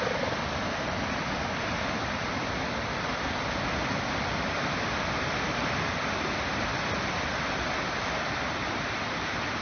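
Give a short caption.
Surf washing in and breaking on a beach and around rocks, a steady rush of water.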